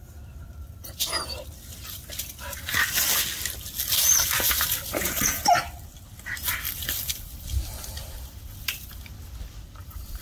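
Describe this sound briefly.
A dog rummaging through dry leaves and brush.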